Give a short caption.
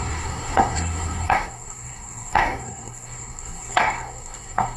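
Cleaver chopping squid balls on a wooden cutting board.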